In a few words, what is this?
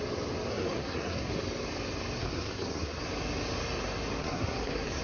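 helicopter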